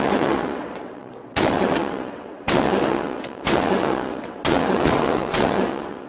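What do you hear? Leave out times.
Slow, steady semi-automatic fire from a .45 ACP AR-15 carbine fed by a 1911 magazine.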